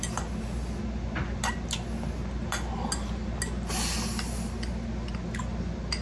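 A person chewing a mouthful of pulled pork, with scattered small clicks of a metal fork against a glass dish, the sharpest about two and a half seconds in, over a steady low hum.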